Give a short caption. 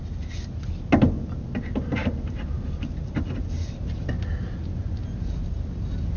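Handling noises of a new gas shock absorber being held up and lined up with its mount under a motorhome: scattered rubbing and light clicks.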